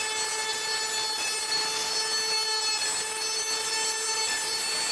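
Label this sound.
wood router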